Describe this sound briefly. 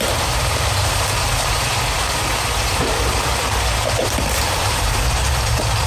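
Whole shallots and chopped garlic frying in oil in a wok: a steady sizzle with a few sharp pops scattered through.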